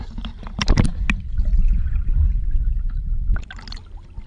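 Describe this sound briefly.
Pool water sloshing and splashing against a camera held at the waterline.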